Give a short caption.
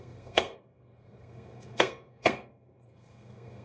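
About five short, sharp clicks of small metal tool pieces, a bit adapter or socket, being handled and set into the moulded plastic tool case: a quick pair.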